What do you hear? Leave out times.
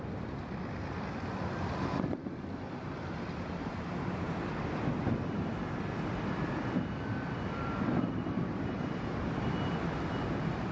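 Aerial fireworks shells bursting in quick succession.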